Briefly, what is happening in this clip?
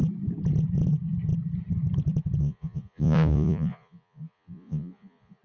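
Muffled underwater rumbling and water churning against a submerged camera, coming and going in uneven surges.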